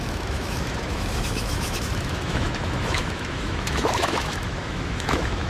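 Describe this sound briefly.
Steady hiss of running water.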